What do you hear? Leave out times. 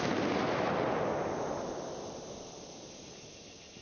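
A string of Freedom Crackers firecrackers going off.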